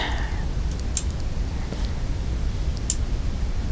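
Two faint computer mouse clicks, about a second in and again near three seconds, over a low steady hum.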